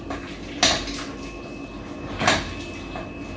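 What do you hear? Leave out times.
Spatula knocking and scraping in a multicooker bowl while pork and carrots stewing in tomato are stirred.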